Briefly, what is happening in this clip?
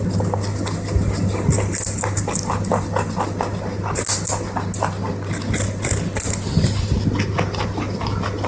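A rabbit and a guinea pig gnawing on a raw carrot: irregular sharp crunching bites, sometimes in quick runs of several, with quiet gaps between.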